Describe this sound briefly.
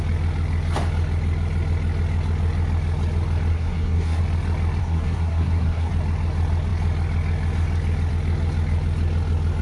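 Fishing boat's engine running steadily with a deep, even hum, with a few short sharp knocks and clicks over it.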